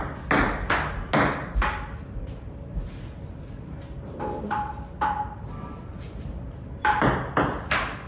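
Table tennis ball struck with a paddle and bouncing on the table: sharp clicks. A run of five comes right away and fades off, three softer ones with a short ring come about four and a half seconds in, and a quick run of clicks comes near the end.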